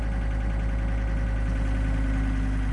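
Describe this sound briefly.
John Deere skid steer loader's diesel engine running steadily while it works a bale slicer attachment, with steady tones over a deep drone.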